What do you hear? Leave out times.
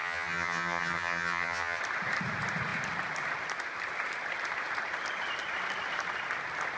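A crowd applauding steadily: many people clapping together in a long, unbroken round of applause.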